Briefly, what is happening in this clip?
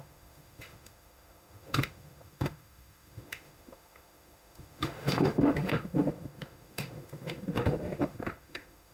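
Handling noises of plastic welding: scattered light clicks and taps.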